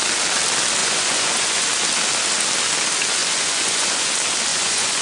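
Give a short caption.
Steady rain falling, an even hiss with no distinct drops standing out.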